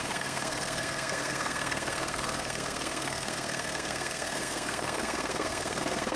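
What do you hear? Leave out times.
Helicopter in flight heard from inside the cabin.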